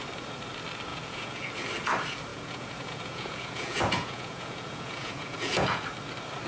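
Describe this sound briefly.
Knife slicing a radish into rounds on a wooden cutting board.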